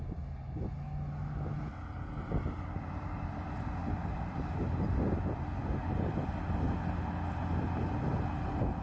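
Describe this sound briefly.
Crawler bulldozer's diesel engine running under load as it pushes earth, with frequent clanks and knocks from the machine.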